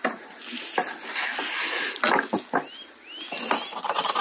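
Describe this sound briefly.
Rasping, scraping strokes on a rough surface: a few separate scrapes.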